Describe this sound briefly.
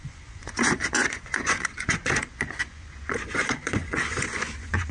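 An angle grinder and its power cord being handled in a cardboard box: irregular rustling, scraping and clicking in several spells.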